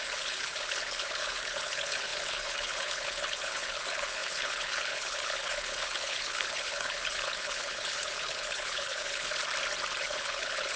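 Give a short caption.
Steady, even rush of rain from a thunderstorm, with no single sound standing out.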